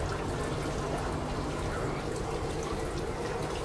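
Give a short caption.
Water running and trickling steadily in a live seafood tank, over a steady low hum, with a couple of faint clicks.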